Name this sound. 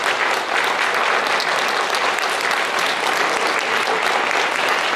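applause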